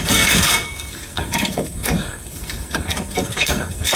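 Hydraulic floor jack being pumped by its handle: a series of short clicking, creaking strokes from the pump mechanism, the first the loudest.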